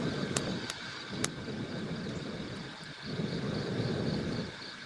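Air blown through a blow pipe into a wood cooking fire: a steady rushing, breathy noise that drops out briefly about three seconds in and again near the end as the blower takes a breath. The burning sticks give a few sharp crackling pops in the first second and a half.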